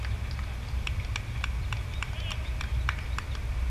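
Open-air ambience at a baseball field: a steady low rumble with scattered sharp clicks a few times a second and faint distant voices.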